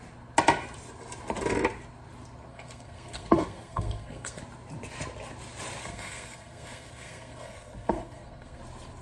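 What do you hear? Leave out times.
Kitchenware being handled: several sharp knocks and clinks of a ceramic plate and an aluminium stockpot.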